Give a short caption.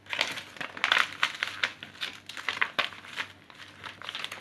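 Glossy magazine pages rustling and crinkling in irregular bursts as the magazine is opened and leafed through by hand.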